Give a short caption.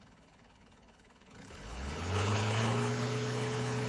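Mitsubishi 4D35 four-cylinder diesel engine idling.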